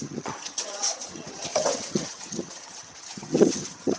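Rottweiler gnawing and tugging at a raw whole pork leg, the joint knocking and scraping on a tile floor in irregular bumps, with one loud knock near the end.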